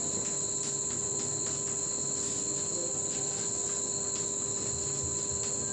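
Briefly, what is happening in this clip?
Crickets trilling in one continuous high-pitched drone. Faint scratches and taps of chalk on a blackboard come through now and then.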